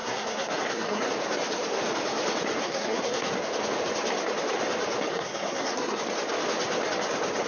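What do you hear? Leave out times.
Rolling rumble and clickety-clack of a passenger car riding behind a steam locomotive.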